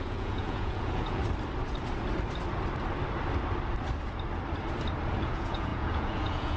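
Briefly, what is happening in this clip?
School bus driving at a steady speed, heard from the driver's seat: a low, steady diesel engine drone with road and tyre noise, and a few faint rattles.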